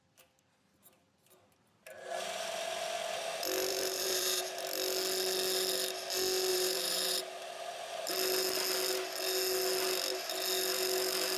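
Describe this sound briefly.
A few light clicks at the lathe chuck.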